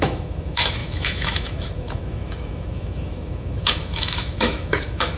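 Metal spoon scooping cane sugar from a jar into a measuring cup: a string of light, irregular clicks and scrapes as the spoon knocks against the jar and cup, the loudest about half a second in.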